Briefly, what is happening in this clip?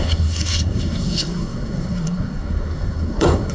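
Scattered clicks and knocks of gloved hands fitting lines and connectors onto the top of a new fuel pump module on a pickup's fuel tank.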